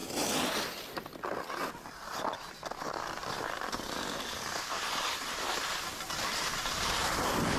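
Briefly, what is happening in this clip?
Ski or board edges scraping and carving over hard, chopped-up piste snow on a fast descent, with wind rushing over the microphone.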